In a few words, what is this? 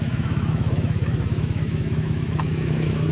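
vehicle engine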